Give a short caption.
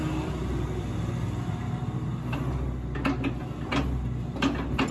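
Kobelco SK75SR-3E 7.5-tonne excavator's diesel engine running while the arm and bucket are worked, its sound swelling and easing as the hydraulics take load.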